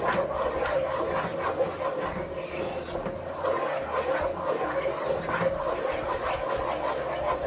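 Wooden spoon stirring a thick, pasty roux of butter, flour and milk in a nonstick pot: quick, repeated wet squelching and scraping strokes, over a steady hum.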